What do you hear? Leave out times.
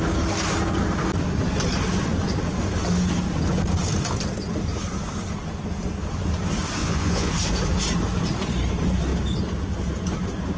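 Mitsubishi Fuso truck driving, heard from inside its cab.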